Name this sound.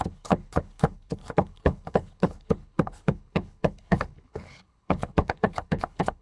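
cleaver chopping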